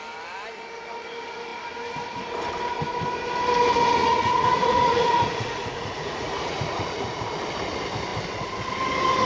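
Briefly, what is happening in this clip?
Electric multiple-unit suburban train running through a station at speed, its wheels clattering over the rails.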